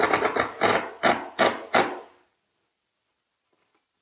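Cordless drill/driver driving a screw into wood in a series of short trigger bursts, the last few a little under half a second apart, stopping about two and a half seconds in.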